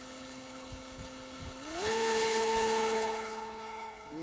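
RC foam model plane's motor and propeller running at low throttle, then throttled up about two seconds in to a louder, higher whine for the hand launch. The pitch eases and then starts to waver near the end as the plane flies off.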